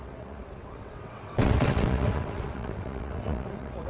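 Aerial firework shells going off: three sharp bangs in quick succession about one and a half seconds in, the first the loudest, each followed by a rolling echo that dies away.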